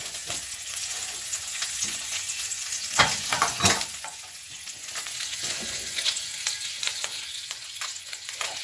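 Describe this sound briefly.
Squid frying in a pan: a steady sizzle with a scatter of small crackling pops as the squid spits in the oil.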